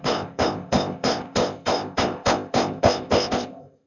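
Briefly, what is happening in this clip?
Body hammer rapping quickly on the steel rear panel of a classic Lancia coupe while a frame-bench puller holds it under tension, working the crease out.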